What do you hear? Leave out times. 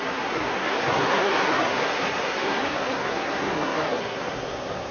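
Ocean surf: waves rolling in and washing out.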